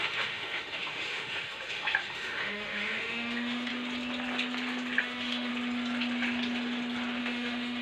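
Water running or spraying, with a steady low hum that joins about two and a half seconds in and holds.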